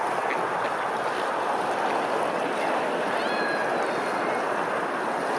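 Steady rush of open water, with a faint short bird call about three and a half seconds in.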